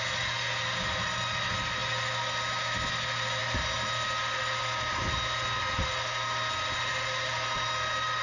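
Battery-powered (DeWalt battery) electric cable lift motor running steadily to let a boxed rooftop AC unit down on its cable: an even mechanical whine over a low hum, with a few light knocks.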